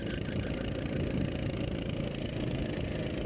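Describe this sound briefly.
Go-kart engine running hard at racing speed, heard from on board the kart.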